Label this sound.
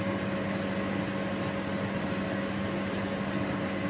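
appliance fan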